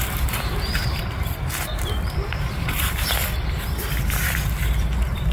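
Wind rumbling low and steady on the microphone, with faint, short bird chirps scattered through it.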